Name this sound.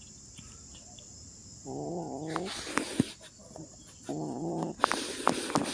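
cat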